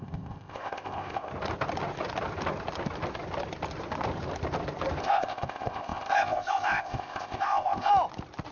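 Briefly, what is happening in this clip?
Horses' hooves clip-clopping on stone paving as a mounted escort and carriage move.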